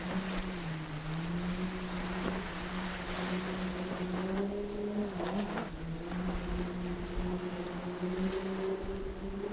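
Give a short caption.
Speedboat engines running hard at speed through rough water, over the rush of spray, wind and waves. The engine note holds steady with brief dips in pitch now and then.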